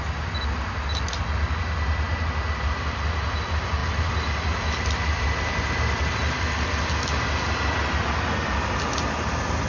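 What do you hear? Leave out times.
Sperry rail-detection hi-rail truck approaching along the track.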